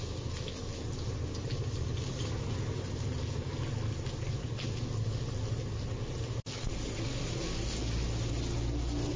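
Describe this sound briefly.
Onion-tomato masala sizzling and bubbling in a hot non-stick kadai with water just added.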